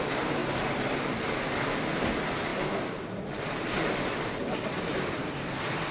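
An audience applauding in a hall, in two swells of clapping with a short dip a little past the middle.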